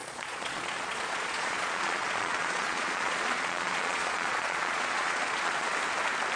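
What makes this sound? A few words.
audience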